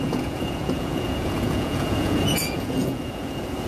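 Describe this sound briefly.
English Electric Class 20 diesel locomotives running past close by.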